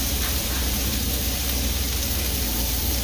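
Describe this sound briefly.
A steady hiss under the faint chewing and small clicks of two people eating with chopsticks.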